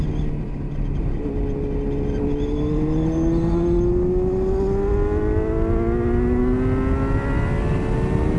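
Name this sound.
motorcycle engine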